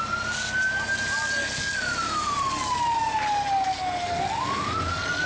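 Emergency vehicle siren wailing slowly. Its pitch rises quickly, holds high for over a second, then slides slowly down before rising again, in a cycle of about five seconds, over steady background noise.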